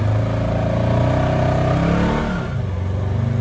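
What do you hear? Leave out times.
RS1 rear-steer rock-crawling UTV's engine revving under load as it climbs a near-vertical rock slot.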